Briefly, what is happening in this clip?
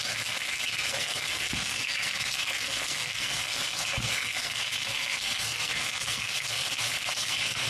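Ground-meat köfte patties sizzling steadily as they shallow-fry in oil in a grill pan.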